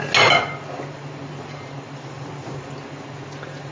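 A single sharp clank of a stainless steel pot knocking against a serving bowl as boiled greens are tipped out of it, with a short metallic ring. A faint steady low hum runs underneath.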